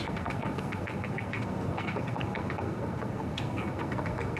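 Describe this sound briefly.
Woodpecker pecking at a pine branch.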